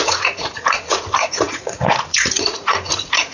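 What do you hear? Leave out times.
Close-miked chewing and mouth sounds of a man eating spicy budae bokkeum rice, with many short clicks, broken a few times by longer scraping stretches as a wooden spoon works against a metal bowl.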